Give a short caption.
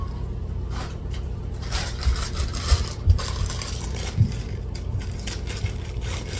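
Rustling and crinkling of bags and packaging being handled as a diaper bag is packed, with a few light knocks, over a steady low hum.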